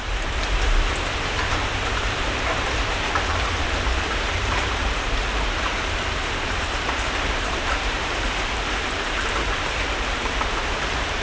the city, the country & me: june 5, 2012
99 facets of rain